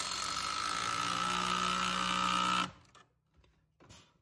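A power driver turning an 11 mm socket runs steadily for about three seconds, tightening the T-bolt clamp on a silicone coolant-pipe boot, then stops abruptly. A light click follows near the end.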